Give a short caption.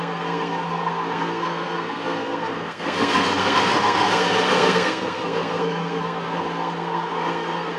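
Metal planer running, its table carrying the casting back and forth under the tool bit while the tool takes a very light cut on the cast crosshead ways.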